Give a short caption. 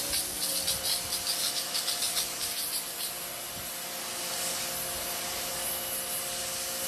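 Parkside PHD 170 D2 electric pressure washer running with a steady hum.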